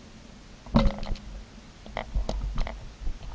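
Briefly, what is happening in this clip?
Shotgun misfiring on a dud shell.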